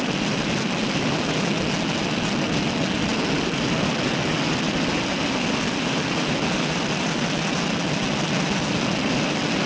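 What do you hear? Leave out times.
Steady rush of wind and road noise on a bicycle-mounted camera's microphone while the bike is ridden at speed.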